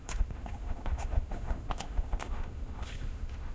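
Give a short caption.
Close-miked eating of rice and curry by hand: chewing and mouth smacking with many sharp, irregular crunchy clicks.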